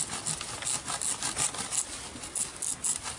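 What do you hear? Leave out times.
Sawback spine of a Camillus Carnivore Inject machete sawing a wet dead branch.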